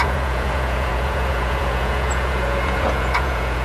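Caterpillar 365 excavator's diesel engine idling steadily, a low hum heard inside the cab, with a few faint clicks.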